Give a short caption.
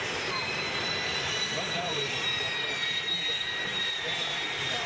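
Several Aero L-39 Albatros jet trainers taxiing past close by, their turbofan engines giving a loud, steady rushing whine. The several high whining tones slide up and down in pitch as the jets roll by.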